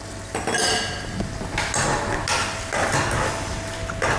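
Metal spoon stirring gnocchi in a frying pan, scraping and knocking against the pan several times.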